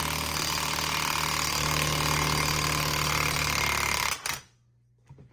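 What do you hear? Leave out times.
Cordless impact wrench hammering steadily on the screw of a ball joint press, forcing the upper ball joint out of a Ford Super Duty steering knuckle.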